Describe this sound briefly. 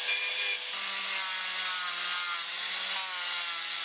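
A cordless drill drives screws into a wooden axe handle in short bursts.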